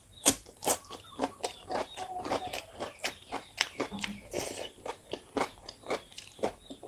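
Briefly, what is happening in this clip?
Close-miked mouth sounds of a person eating.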